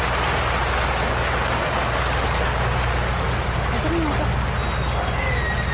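Steady wash of sea water and wind on the microphone, with a low steady rumble underneath.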